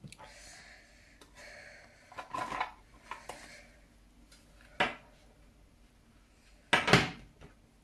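Small metal tin case and the stack of cards inside it being handled: soft sliding and scraping, then scattered knocks and taps against the tin. The loudest is a double knock about seven seconds in.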